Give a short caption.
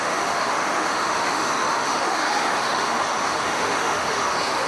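Woodland ambience: a steady high insect drone over an even background hiss.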